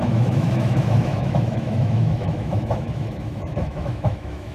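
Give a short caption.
Running noise heard from inside a moving passenger train carriage: a steady low rumble of wheels on rail with scattered clicks.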